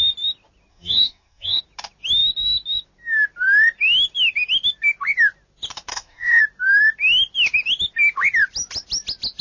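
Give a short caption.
White-rumped shama (murai batu) singing loudly and continuously. Its varied whistled phrases rise and fall, beginning with a run of repeated short whistles.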